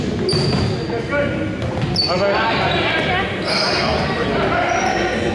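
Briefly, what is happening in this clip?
Volleyball rally on a gym's hardwood court: the ball is struck by hands a few times, sneakers squeak briefly on the floor, and players' voices call out, all echoing in the large hall.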